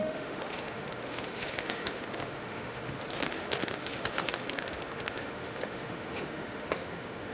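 Scattered small clicks and soft rustles of food and utensils being handled on a stainless-steel worktop, over a steady room hiss; the clicks are busiest around the middle.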